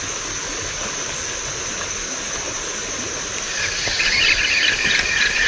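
Steady outdoor background hiss; from about three and a half seconds in, a louder whirring joins it: a fishing reel being cranked to bring in a hooked fish.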